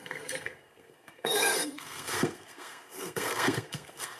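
Restored Japanese nakiri knife cutting vegetables on a plastic cutting board: a short scrape of the blade about one and a half seconds in, then two sharp knocks of the blade on the board.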